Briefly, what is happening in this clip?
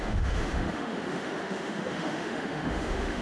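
Steady rush of flowing river water.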